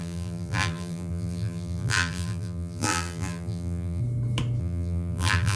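Kitchen knife cutting peeled potatoes on a plastic cutting board: several separate knocks of the blade striking the board, the loudest about halfway through, over a steady low hum.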